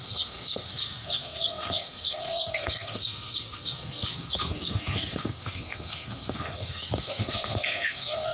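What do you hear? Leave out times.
Outdoor scrubland ambience.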